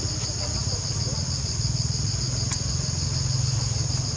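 Chorus of forest insects keeping up a steady, high-pitched, fast-pulsing chirr, with a low rumble underneath that swells in the middle.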